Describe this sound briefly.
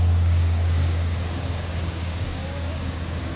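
Aircraft engines running on the runway with a loud, steady low drone and roar.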